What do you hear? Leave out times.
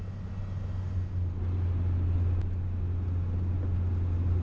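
Snowcat's diesel engine running steadily, a deep drone heard from inside the cab as the machine pushes snow with its front blade.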